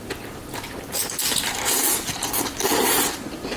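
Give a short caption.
A person eating pho close to the microphone: wet chewing and several short slurps of rice noodles and broth.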